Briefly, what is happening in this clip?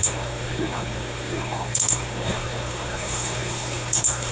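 Computer mouse clicking.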